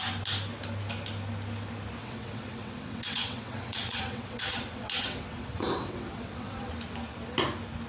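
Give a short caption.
Irregular metal taps and clinks as pistons are knocked down through a ring compressor into the engine block of a Hyundai i10 Era engine.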